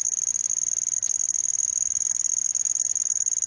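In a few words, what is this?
birds, bees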